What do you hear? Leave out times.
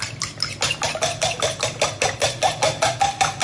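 Fork whisking beaten eggs in a stainless steel bowl.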